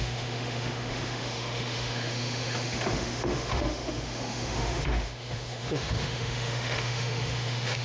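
Tap water running steadily from a kitchen faucet into a plastic colander of sweet potato leaves as hands rinse them. Several sharp clicks and knocks from about three seconds on as the leaves are handled and cut.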